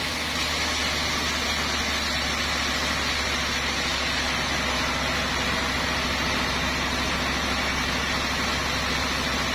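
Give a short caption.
Large band sawmill running steadily: a continuous machine hum with a steady high whine on top.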